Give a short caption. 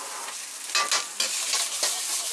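Egg fried rice sizzling in a hot wok over a gas flame, while it is stirred and tossed with a long-handled metal ladle.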